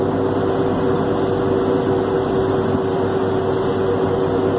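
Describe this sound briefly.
Steady mechanical hum with two steady tones over a low, even rushing noise, like a running fan or air conditioner.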